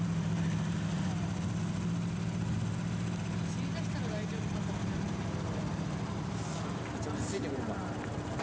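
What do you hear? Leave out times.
Vespa 946 scooter's single-cylinder engine idling steadily while the scooter stands still.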